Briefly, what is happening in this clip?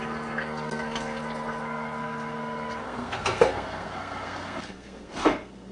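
Keurig single-serve coffee maker brewing.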